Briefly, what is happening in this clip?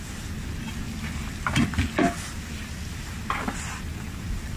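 Long metal kebab skewers clicking and scraping against each other and the plate as they are pushed through a raw guinea fowl. A few separate sharp clicks.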